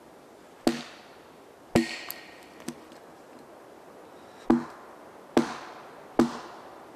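Hatchet chopping and splitting a short piece of firewood on a log: six sharp blows at irregular spacing with a few lighter taps between, one blow followed by a brief ringing tone.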